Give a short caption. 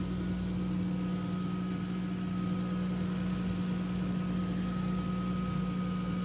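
Turbocharged Toyota 2JZ inline-six on a straight-pipe exhaust idling steadily at about 1200 RPM under a standalone ECU's idle control.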